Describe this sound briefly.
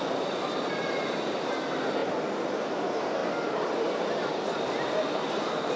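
Steady din of a busy exhibition hall: a continuous wash of many indistinct voices and general hall noise, with no single sound standing out.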